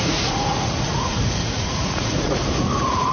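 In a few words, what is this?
thunderstorm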